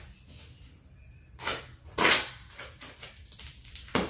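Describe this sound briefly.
Foam packing wrap being cut and peeled off a bike frame by hand.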